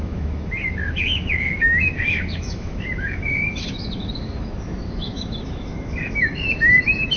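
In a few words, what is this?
songbird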